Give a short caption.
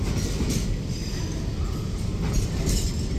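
Container freight wagons rolling past close by: a steady heavy rumble with a repeated clatter of wheels over rail joints.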